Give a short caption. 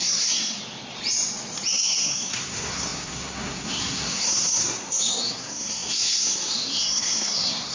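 Gouldian finches in a cage calling.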